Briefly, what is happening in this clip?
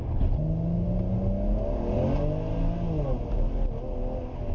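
BMW 335i's turbocharged 3.0-litre straight-six and AC Schnitzer rear-silencer exhaust, heard from inside the cabin under hard acceleration over a steady low drone.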